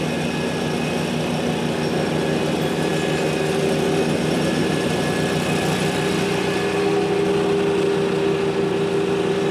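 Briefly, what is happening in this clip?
The 27 horsepower Kohler engine of an Exmark Frontrunner zero-turn mower running steadily while it drives a Toro 52-inch snowblower attachment.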